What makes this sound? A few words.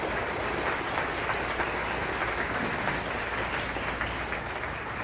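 applause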